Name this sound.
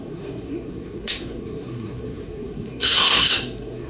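electric motor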